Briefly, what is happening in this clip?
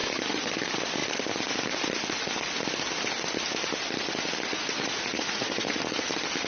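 Steady rain falling on trees, leaves and undergrowth: a dense, even hiss dotted with countless individual drop hits.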